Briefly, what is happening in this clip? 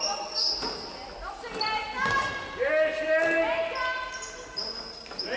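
A basketball bouncing on a wooden gym floor amid players' voices calling out, echoing in a large sports hall.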